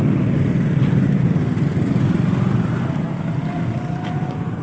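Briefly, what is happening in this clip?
Street traffic: a steady rumble of motor vehicle engines, such as motorbikes and auto-rickshaws, with no clear speech.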